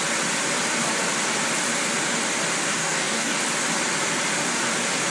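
Flexographic printing press for plastic film running at speed, a loud, steady, even mechanical noise of the rollers and the moving film web.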